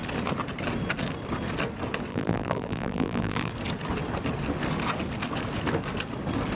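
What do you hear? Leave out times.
Tunnel boring machine cutting through the rock behind a shotcrete wall: a steady rumble with many small knocks and clicks throughout. This is the sign that the machine's cutterhead is close to breaking through.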